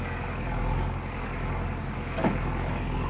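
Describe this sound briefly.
JCB backhoe loader's diesel engine running steadily, with a few short knocks and scrapes of soil being dumped and spread with hand hoes.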